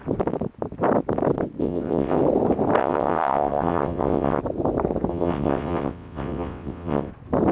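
Wind gusting over the camera microphone, an uneven rumbling noise that rises and falls in irregular buffets.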